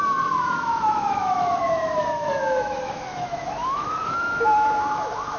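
Emergency vehicle siren wailing: one long falling tone that swings back up about three and a half seconds in, then switches to a fast yelp near the end. A brief steady tone sounds just before the yelp.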